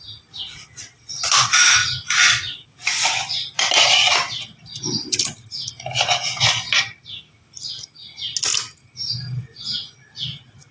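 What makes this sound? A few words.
ladle stirring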